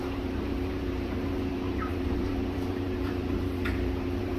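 Caged chickens giving a few short, faint calls, with sharp clicks at the start, about four seconds in and near the end. Under them runs a steady low hum.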